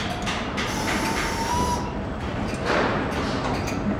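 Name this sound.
nutrunner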